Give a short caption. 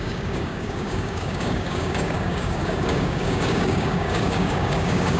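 Freight train of boxcars and covered hoppers rolling past close by, the steel wheels clacking steadily over the rail joints.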